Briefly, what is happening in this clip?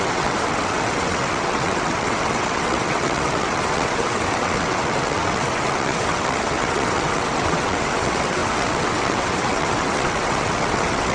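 Small stream running over rocks in a short cascade: a steady, even rush of water.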